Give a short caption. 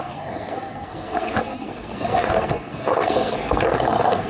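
Scooter wheels rolling over a concrete footpath, a steady rolling noise broken by irregular knocks as the wheels cross joints and cracks in the pavement.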